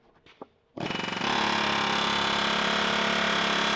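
Pneumatic air hammer rattling steadily at full speed, starting about a second in, driving a seized, bent grade 8 bolt out of a red-hot steel sleeve held in a bench vise.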